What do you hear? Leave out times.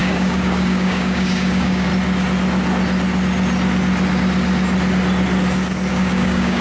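Pendu high-speed two-saw lumber trimmer running: a loud, steady machine hum from its saw motors and lug conveyor.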